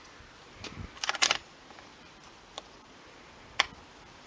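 Sharp metallic clicks and knocks from a hand handling a hinged aluminium garden-railway access bridge and its brass barrel bolt: a quick cluster of clicks about a second in, then two single clicks, the last and sharpest near the end.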